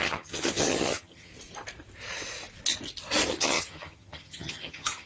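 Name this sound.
noodle slurping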